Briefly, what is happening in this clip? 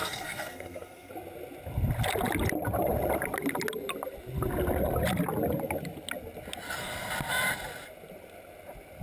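Scuba regulator breathing heard underwater.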